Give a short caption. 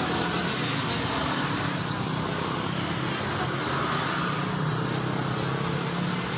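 Steady low rumble of motor traffic, with a few faint, short bird chirps above it.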